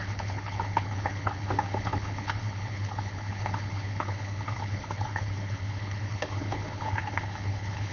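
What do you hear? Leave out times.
Breaded mozzarella cubes deep-frying in a saucepan of hot oil: a steady sizzle and bubbling, full of small crackles and pops, over a low steady hum.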